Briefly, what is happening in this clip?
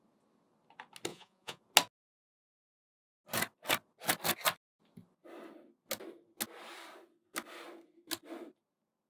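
Small magnetic balls clicking and snapping together in quick runs of sharp clicks with short pauses between, as they are placed one by one into a build.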